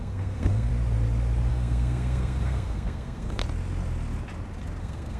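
Stadler FLIRT electric multiple unit running with a steady low hum that swells about half a second in and eases off after a couple of seconds. There is a sharp click as it swells and another faint click later.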